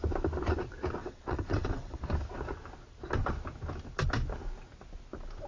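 Irregular plastic clicks, knocks and scraping as a switch control panel and its plastic dash trim are pressed and worked into place by hand. The sharpest is a quick pair of clicks about four seconds in.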